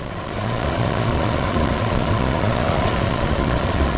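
Steady whirring hum of an electric-motor-driven shop machine, building up over about the first second and then holding steady.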